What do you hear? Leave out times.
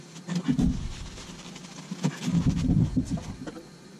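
Scattered knocks, clicks and scrapes of a hand handling the filter and metal casing of a ceiling-mounted fan coil unit.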